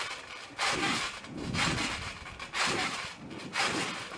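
Trampoline mat and springs under a person bouncing on a mat strewn with Orbeez water beads. Each bounce gives a rasping creak and rustle, about once a second.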